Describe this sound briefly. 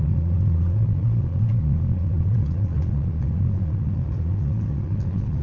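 Interior of a V/Line VLocity diesel multiple unit under way: its underfloor diesel engine drones steadily.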